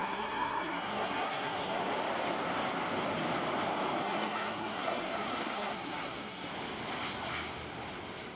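Airbus A330 jet engines on landing approach: a broad, steady roar that is loudest about halfway through and fades over the last few seconds.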